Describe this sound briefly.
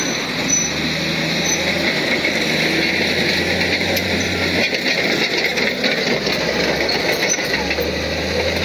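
Heavy earthmoving machinery working: a large diesel engine running under load amid a continuous metallic rattle.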